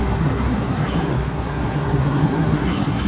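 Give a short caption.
Diesel railcar's engine running steadily: a low, even hum under a constant wash of noise.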